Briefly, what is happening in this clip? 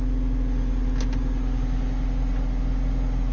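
Caterpillar 259D compact track loader's diesel engine running, heard from inside the cab.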